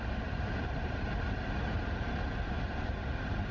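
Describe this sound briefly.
Steady, loud rumble and hiss inside a car cabin, as from the engine idling with the air-conditioning fan blowing, with a faint steady whine in it.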